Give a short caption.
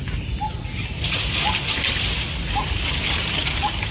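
Rustling and crackling of leaves and twigs.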